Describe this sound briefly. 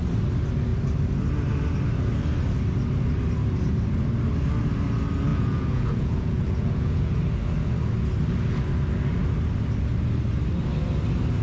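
UTV engine running under way on sand dunes.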